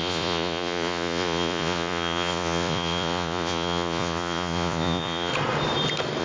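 A large vehicle engine running close by with a steady low rumble, over which a short high beep repeats about once a second, running into a continuous tone near the end. A few light clicks.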